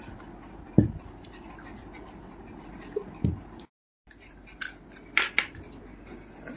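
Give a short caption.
Someone eating panipuri: crisp fried puri shells cracking and crunching, with wet chewing and light taps of fingers, spoon and glass bowls, in scattered short sharp bursts.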